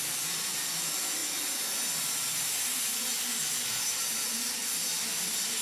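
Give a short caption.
High-speed heater mixer for plastic compounding running, a steady, even hiss with a faint wavering hum beneath it.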